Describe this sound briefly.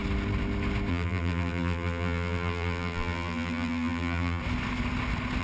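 Noble M400's twin-turbo V6 running at a steady cruise under heavy wind and road noise.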